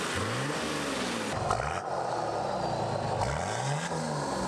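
Nissan Patrol GQ's TD42 4.2-litre six-cylinder diesel engine revving, its pitch rising and falling several times as the ute drives on gravel, with gravel noise under the tyres.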